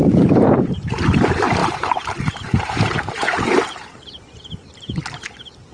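Muddy water sloshing and splashing as a man wades and gropes with his hands through a shallow mud puddle while hunting for fish. About three and a half seconds in it quiets, leaving short high chirps repeating about twice a second.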